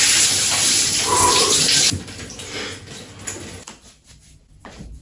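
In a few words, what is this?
shower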